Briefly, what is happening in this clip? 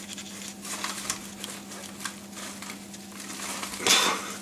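Epoxy jug's pump dispenser being pressed repeatedly into a metal can: scattered light clicks and small knocks from the plunger and the can, over a steady low hum.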